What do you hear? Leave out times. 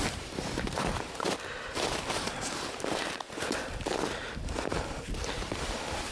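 Footsteps crunching on snow-covered ice at a walking pace, one short crunch with each step.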